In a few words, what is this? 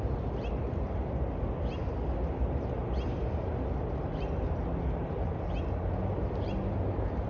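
crow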